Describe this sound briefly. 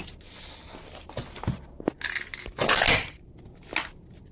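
Aerosol spray paint can hissing in repeated short bursts as paint is sprayed onto a wall, with small clicks between bursts.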